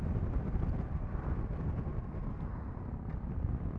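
Wind buffeting the helmet-mounted microphone over the low rumble of the motorcycle being ridden at road speed.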